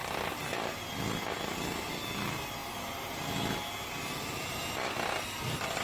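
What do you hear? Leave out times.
Electric hand mixer running steadily with a motor whine, its beaters churning thick cream cheese in a plastic bowl with irregular scraping and knocking against the bowl.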